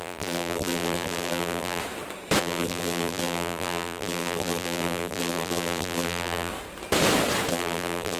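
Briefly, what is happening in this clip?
Close-range aerial fireworks display.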